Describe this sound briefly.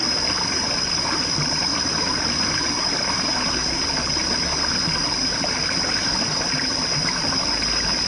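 A forest stream trickling over rocks.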